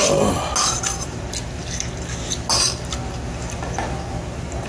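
Metal spoon scraping and clinking against a stainless steel bowl while stirring and scooping barley bibimbap, with two sharper clinks: one just under a second in and one a little under three seconds in.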